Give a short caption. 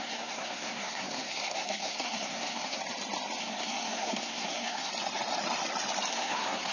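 Water pouring steadily from an inflow pipe into a concrete trout pond, a continuous rush and splash.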